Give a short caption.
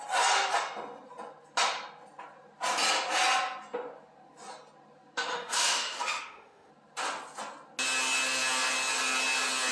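Sheet-steel shelf pieces scraped and slid across a metal workbench in a string of short rasping strokes.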